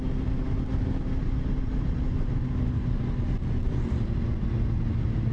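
A motorcycle engine running steadily at cruising speed, heard from on the bike, with steady wind and road noise over it.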